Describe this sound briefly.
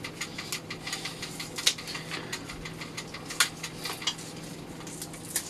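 Celery stalks being cut up over a pot.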